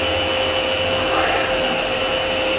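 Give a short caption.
Orona machine-room-less traction elevator car travelling, a steady whirring hum with a constant high whine.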